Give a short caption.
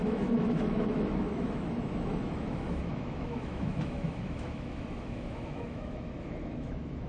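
Steady running noise of a moving passenger train, heard from inside the carriage by an open door, with a few faint clicks.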